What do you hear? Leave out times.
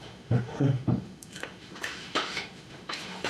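Irregular taps, slaps and rustles of hands striking and brushing each other and the chest of a cotton hoodie while signing in sign language, some of the taps sharp and loud.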